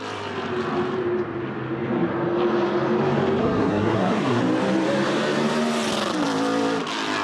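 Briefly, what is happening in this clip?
BMW Z4 GT3's naturally aspirated 4.4-litre V8, derived from the E92 M3, accelerating and backing off again and again, its pitch rising and falling with each burst of throttle and gear change.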